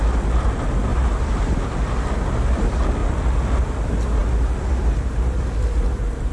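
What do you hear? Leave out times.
Wind buffeting the microphone over the rumble of an all-terrain electric skateboard rolling at speed, with a faint steady whine.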